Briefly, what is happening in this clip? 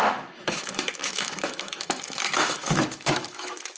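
A clear plastic blister tray and the thin plastic wrapping around a dinosaur figure crinkling and crackling as they are pried apart and handled. The crackles are irregular.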